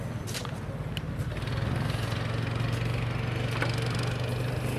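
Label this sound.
infield groomer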